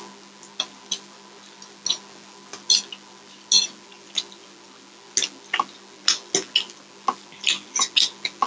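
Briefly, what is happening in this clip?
Close eating sounds of tandoori chicken being chewed and bitten by hand.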